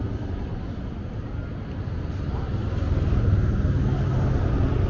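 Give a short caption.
Roadside traffic: motorcycles and cars driving past, their engines swelling and fading.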